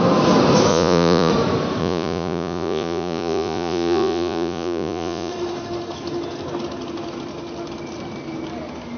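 Electric locomotive-hauled passenger train pulling into a station platform: a loud rush as the locomotive passes close by in the first two seconds, then the coaches rolling past with a whine that slowly falls in pitch as the train slows.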